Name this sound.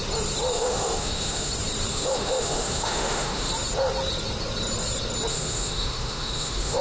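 insects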